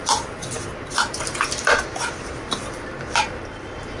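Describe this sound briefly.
Metal spoon stirring a thick semolina and chopped-vegetable mixture in a ceramic bowl, clinking sharply and irregularly against the bowl's rim and sides, with soft squishing in between.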